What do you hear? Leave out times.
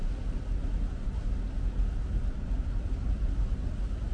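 Steady low rumble of a car driving on a rain-wet road, heard from inside the cabin: tyre and road noise with the car's running.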